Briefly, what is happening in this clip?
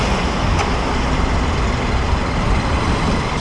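A 2022 Hyundai Tucson SEL AWD on the move, with a steady low rumble of engine and road noise.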